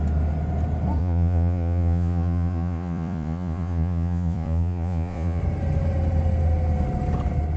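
MAN 8.224 truck's six-cylinder diesel engine running steadily on the move, heard from inside the cab as a deep steady hum mixed with road noise.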